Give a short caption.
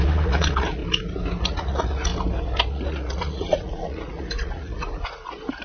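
Crisp pani puri shells filled with tamarind-spiced water being bitten and chewed close to a clip-on microphone.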